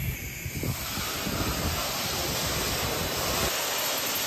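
Sandblaster hose blasting a car body panel: a steady, dense hiss of compressed air and grit that sets in about a second in.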